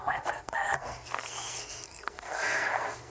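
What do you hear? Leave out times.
Close-miked unintelligible whispering, soft breathy words with no clear speech, scattered with small wet mouth clicks.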